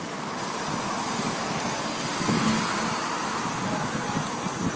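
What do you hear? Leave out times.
Outdoor city rumble with an unseen vehicle passing.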